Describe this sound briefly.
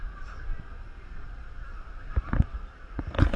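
Muffled rumble heard through a GoPro Hero3's waterproof housing.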